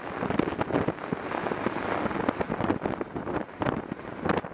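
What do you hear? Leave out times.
BMW F650 motorcycle under way, its engine running under choppy wind buffeting on the microphone.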